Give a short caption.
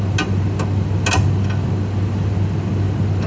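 A few light, sharp clicks of small screws and a bushing being handled and fitted against a perforated metal VEX plate, over a steady low hum.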